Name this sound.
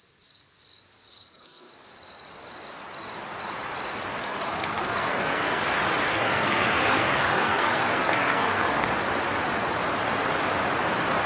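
cricket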